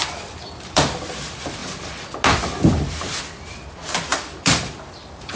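Bubble-wrap packaging rustling and crackling as it is pulled off a plastic kayak, with a few sharp cracks along the way.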